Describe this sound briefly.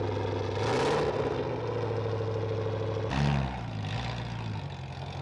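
Land Rover Discovery 1's 3.9-litre V8 cranking and catching after about two and a half months parked, revved several times with the pitch rising and falling.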